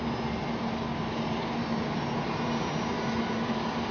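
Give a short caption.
A light single-engine plane passing low, its engine noise loud and uneven with a couple of rising surges.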